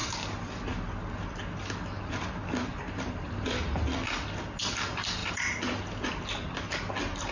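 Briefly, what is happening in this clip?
Close-up chewing and crunching of crispy deep-fried pork (crispy pata and lechon kawali), with scattered crackling bites.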